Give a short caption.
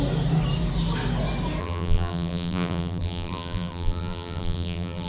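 Small birds chirping.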